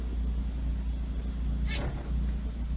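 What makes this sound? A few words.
finch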